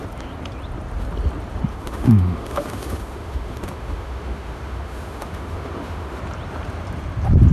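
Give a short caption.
Footsteps through dry grass and twigs, with wind rumbling on the microphone.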